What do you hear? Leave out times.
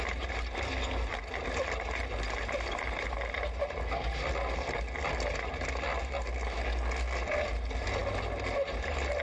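TrailMaster 200 XRX go-kart engine running steadily while driving along a dirt trail, with a constant rushing noise over it.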